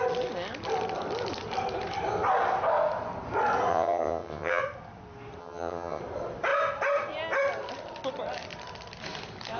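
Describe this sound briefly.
Dogs in shelter kennels barking, yipping and whining almost without pause, several voices overlapping.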